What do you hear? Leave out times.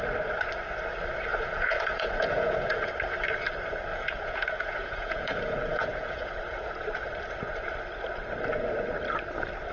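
Underwater pool ambience picked up by a submerged camera: a steady muffled hiss and rushing of water, with scattered sharp clicks and knocks throughout.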